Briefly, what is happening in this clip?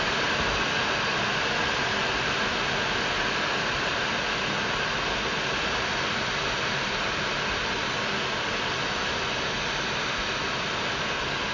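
Steady noise of a MiG-29 fighter in flight, from its twin turbofan engines and the airflow.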